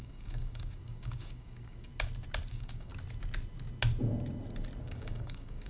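Typing on a computer keyboard: irregular key clicks as a shell command is entered, with a louder keystroke about three and a half seconds in.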